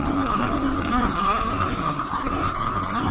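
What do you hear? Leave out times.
Motocross dirt bike engine revving up and falling back again and again as it is ridden over the track, heard up close from the rider's helmet camera, over a constant rushing noise.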